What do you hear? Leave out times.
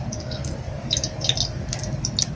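Coconut oil being spooned into a heavy-bottomed wok, with faint, irregular ticking and crackling as it meets the pan.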